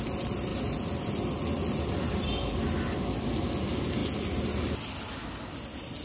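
Cumin seeds and freshly chopped onion sizzling steadily on a hot flat iron tawa during a tadka, over a low rumble that eases about five seconds in.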